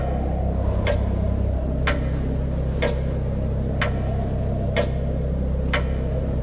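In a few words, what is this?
pocket watch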